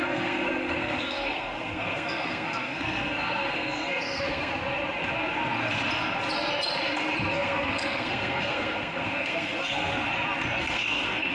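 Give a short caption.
Several basketballs bouncing on a hardwood gym floor, with short high squeaks and a murmur of voices echoing in the large hall.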